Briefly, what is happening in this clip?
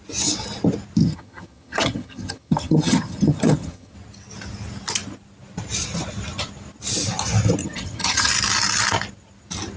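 Paper being handled on a kraft paper journal page: stickers and cut-outs are pressed and rubbed down, with irregular rustling, scratching and small taps.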